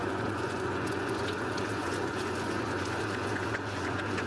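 Gas burner running with a steady rushing flame under a frying pan, while eggs fried with lamb confit sizzle and a wooden spatula stirs and scrapes them, giving scattered light ticks.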